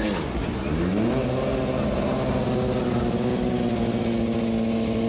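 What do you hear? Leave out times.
A high-revving vehicle engine worked hard in rapid throttle blips.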